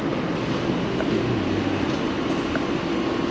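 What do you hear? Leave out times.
Steady indoor room noise in a game arcade: an even hiss with a constant low hum, from ventilation and idle machines.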